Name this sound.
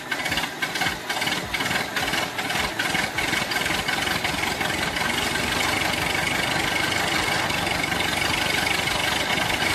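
toy tractor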